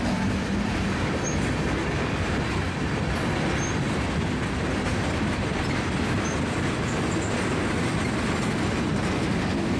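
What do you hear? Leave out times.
Freight train of boxcars, tank cars and lumber-loaded flatcars rolling past close by: a steady rumble and rush of steel wheels on the rails with clickety-clack over the rail joints.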